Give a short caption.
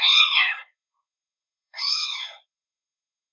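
A day-old kitten meowing over and over, calling for its mother.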